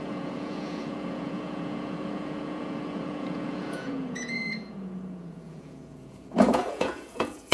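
Ninja air fryer's fan running with a steady hum until its timer runs out about three and a half seconds in. It gives a few short beeps to signal that the cycle is done, and the fan winds down with a falling pitch. Near the end the basket is pulled out of the fryer with a clatter.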